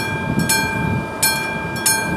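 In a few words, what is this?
crossing bell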